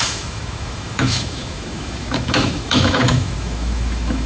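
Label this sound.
rifle parts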